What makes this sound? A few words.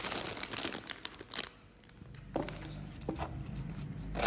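plastic bag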